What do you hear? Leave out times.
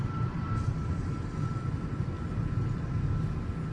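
Road noise of a car driving at speed, heard from inside.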